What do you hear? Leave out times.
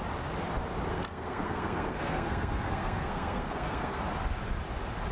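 Steady rush of traffic on the highway bridge alongside, mixed with wind buffeting the microphone.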